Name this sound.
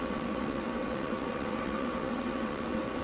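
room hum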